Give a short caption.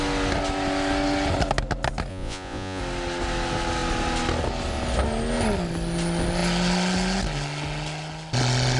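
Porsche 991.2 Carrera S twin-turbo flat-six on a valvetronic catback with catless downpipes, accelerating hard. Its pitch rises and drops in steps through gear changes, with a few sharp cracks.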